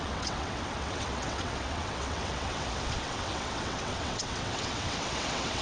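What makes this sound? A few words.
background noise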